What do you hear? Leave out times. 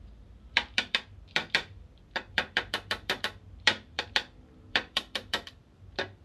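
A carrot being grated on a small handheld grater.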